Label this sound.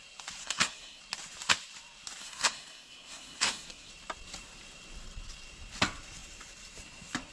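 rolling pin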